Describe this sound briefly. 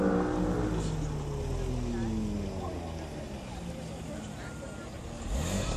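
Sports car engine accelerating down the runway.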